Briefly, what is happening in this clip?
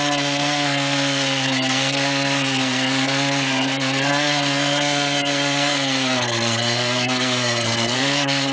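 Stihl MS 880 single-cylinder two-stroke chainsaw running at high speed in a chainsaw mill, ripping lengthwise through an oak log.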